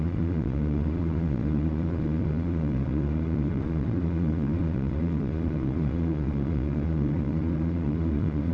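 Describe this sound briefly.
Steady in-flight cabin drone of a Boeing 737-800, heard from a seat over the wing: a low rumble from its CFM56-7B turbofans and the rush of air past the fuselage, with a few faint steady tones above it.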